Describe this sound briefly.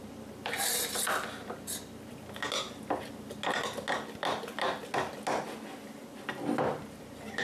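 Metal spoon stirring flour, water and sourdough starter in a glass mason jar, clinking and scraping against the glass in many sharp, irregular clinks.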